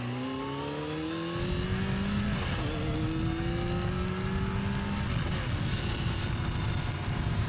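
Engine accelerating hard, its pitch climbing steadily, dipping sharply at a gear change about two and a half seconds in and then climbing again.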